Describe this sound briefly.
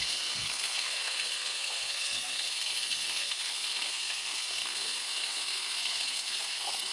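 Water rushing steadily out through an open purge valve and drain hose as air is purged from a zone of a hot-water heating system.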